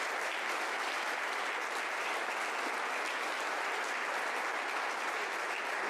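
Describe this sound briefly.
Audience applauding steadily.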